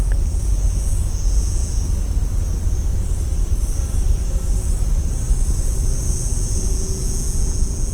unknown birds chirping in the bushes, insects buzzing along (roland r-07)
Tramuntana, Malta, 24 September 2020, ~12:00